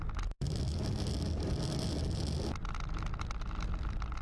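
Steady engine and tyre rumble of a vehicle driving at speed, picked up by a dashcam microphone inside the cabin. The sound cuts out for an instant about half a second in. A hissier stretch follows, and the same rumble returns a little past the middle.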